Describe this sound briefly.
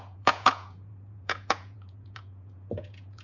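Clear plastic bone-shaped clay mold being handled and pried open, giving scattered sharp clicks and crackles as modelling clay is peeled out of it.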